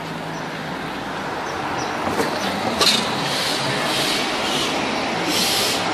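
Road traffic noise, growing a little louder about one and a half seconds in, with one sharp click about two and a half seconds in.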